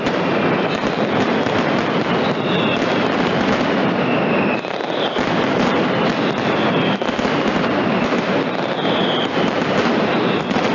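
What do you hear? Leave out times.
Mascletà being fired: a dense, unbroken crackle of firecracker bangs.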